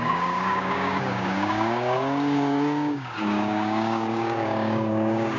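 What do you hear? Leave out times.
Nissan 350Z's V6 engine revving up and down over and over while drifting, with its rear tyres squealing and skidding on the asphalt.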